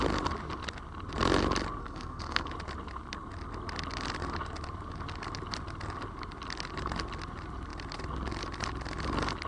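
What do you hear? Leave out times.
Off-road vehicle engine running steadily as it drives along a wet, rough trail, with frequent knocks and scrapes over the bumps.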